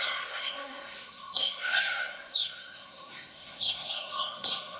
Soundscapes > Urban
A street in Fes - Morocco
I recorded this sound in Fes (Morocco) looking down on a narrow street from my window, using my mobile phone.
field-recording, Morocco